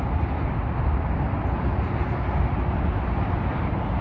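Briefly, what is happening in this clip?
Steady background noise: a low rumble with a hiss above it and no distinct events.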